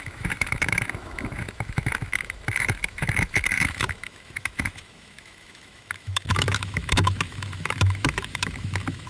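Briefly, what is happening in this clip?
Rain tapping irregularly on a GoPro's waterproof housing.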